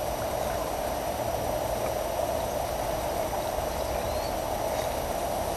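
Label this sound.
ambient noise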